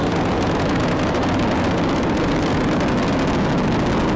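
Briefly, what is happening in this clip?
Rocket engines at liftoff in a launch recording: a loud, steady, dense noise with a low rumble.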